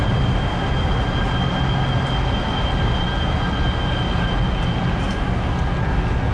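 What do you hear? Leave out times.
Metro light rail train pulling out of an elevated station overhead: a steady rumble with a high, level whine.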